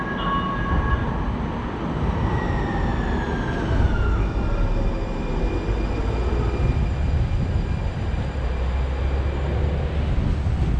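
Low, steady road rumble of a car driving. A horn's two steady tones stop about one and a half seconds in, and a falling whine passes around three to four seconds in.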